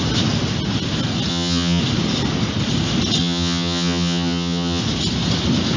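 Freight train of hopper wagons passing close by at speed: a loud, steady rolling rumble of steel wheels on the rails with the rattle of the wagons.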